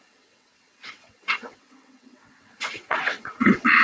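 A dog making a few short vocal sounds, spaced apart and loudest near the end.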